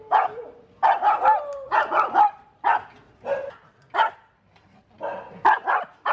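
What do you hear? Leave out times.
Dogs barking territorially through a gate.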